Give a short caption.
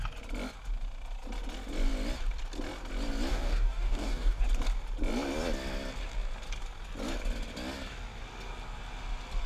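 Enduro dirt bike engine revving up and dropping back over and over as it is ridden over rocky single track, with clatter from the bike and a steady low rumble of wind on the helmet camera.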